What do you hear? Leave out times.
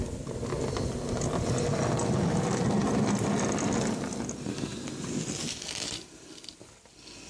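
Metal wheels of 7mm-scale model goods wagons rolling on steel rails through an O-MF finescale turnout.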